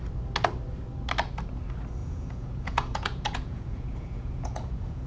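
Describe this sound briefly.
Typing on a computer keyboard: a handful of key presses in short clusters, as a number is keyed into a spreadsheet, over a steady low hum.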